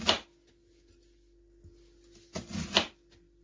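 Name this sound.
spice shaker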